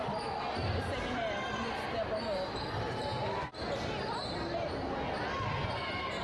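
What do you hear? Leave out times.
Live sound of a basketball game in a gymnasium: spectators talking and calling out, with a basketball bouncing on the court, all echoing in the hall.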